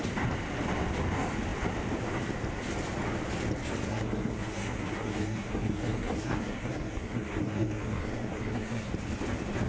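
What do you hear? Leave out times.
Electric commuter train of the JR Yokosuka Line heard from inside the car while running at speed: a steady rumble of wheels on rail with rhythmic clickety-clack.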